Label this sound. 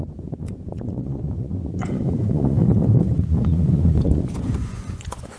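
wind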